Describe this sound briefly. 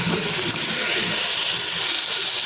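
Boiled chickpeas sizzling in hot oil and onion masala in a steel pot, a steady frying hiss.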